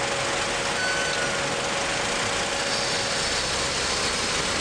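Road traffic idling at a level crossing while the barriers rise: an even engine and street noise with a steady hum throughout, and a short high chirp about half a second in.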